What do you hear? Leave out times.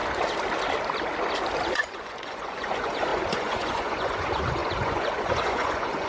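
Shallow rocky stream running steadily over stones.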